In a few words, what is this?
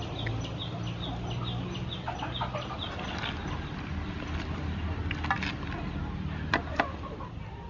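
bird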